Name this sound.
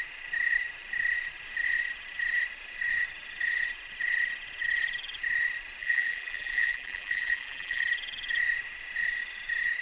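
cricket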